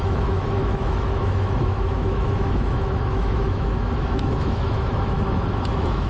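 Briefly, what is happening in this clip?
Wind rushing over the camera microphone and tyre noise from a road bicycle descending at about 30 mph, a steady loud rush with a constant hum under it.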